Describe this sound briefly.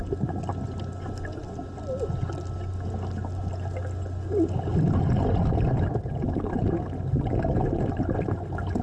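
Scuba diver breathing through a regulator underwater.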